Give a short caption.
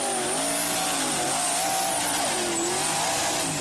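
Engine of a modified mini class pulling tractor at full throttle, hauling the weight sled.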